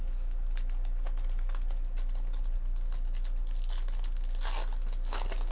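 A 2024 Bowman baseball card pack's foil wrapper being crinkled and torn open by hand. Small crackles run throughout, with a louder rip of tearing about five seconds in.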